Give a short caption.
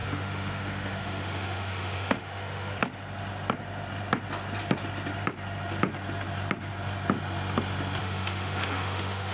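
Komatsu PC60 hydraulic excavator's diesel engine running steadily while it works.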